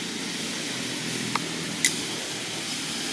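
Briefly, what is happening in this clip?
Steady low outdoor background rumble.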